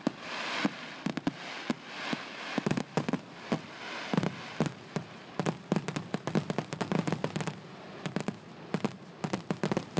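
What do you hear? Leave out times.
Aerial fireworks display in its finale.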